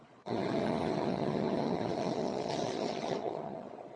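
A steady rushing noise with no clear pitch, starting abruptly about half a second in and fading out near the end.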